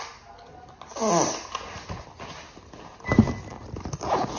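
A wired clip-on microphone and its cable being handled, with rubbing noise and a knock about three and a half seconds in. A short wordless voice slides down in pitch a little over a second in.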